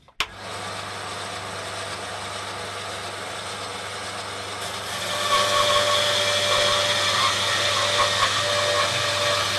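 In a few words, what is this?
bandsaw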